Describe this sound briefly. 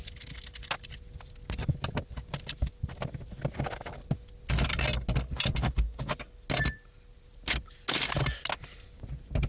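Irregular metallic clicks, clinks and scrapes of a screwdriver and small steel parts as a hydraulic floor jack is worked on by hand.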